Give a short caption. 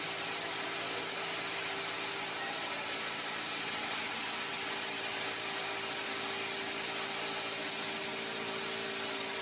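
Industrial log rounding machine running steadily as its rotary cutter head turns a log round, with the chip-extraction blower carrying the shavings away: a constant machine drone with a steady hum over a dense hiss.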